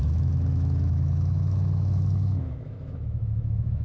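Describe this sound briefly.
Off-road truck engine heard from inside the cab, working under load through deep snow on a tow strap behind a Jeep.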